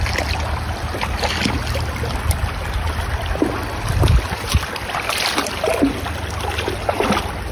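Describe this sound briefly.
Steady rush of flowing river water, with scattered sharp clicks and knocks of footsteps on loose river cobbles and a plastic bucket being carried.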